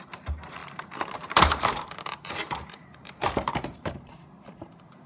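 Cardboard Funko Pop window box being handled and opened: irregular clicks, taps and scrapes of cardboard and plastic, with louder bursts about one and a half seconds in and again around three and a half seconds.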